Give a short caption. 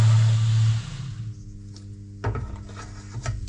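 Valve seat cutting machine's motor running in two bursts over a steady low hum.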